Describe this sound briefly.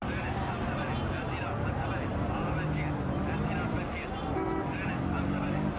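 Busy city street ambience: traffic and crowd chatter, with car horns tooting now and then.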